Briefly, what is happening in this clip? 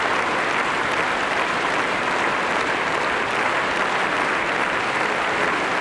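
Audience applauding.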